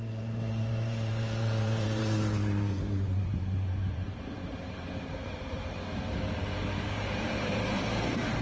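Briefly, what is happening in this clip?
Tram and road traffic passing along a street. Early on, a pitched vehicle sound falls in pitch.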